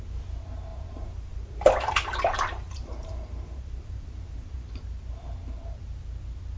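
Open-comb double-edge safety razor shaving several days' beard growth with faint scraping strokes. About two seconds in, a short burst of clicking and splashing is the loudest sound.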